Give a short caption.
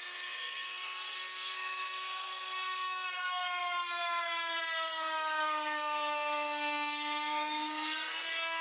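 A few knocks and taps of handling.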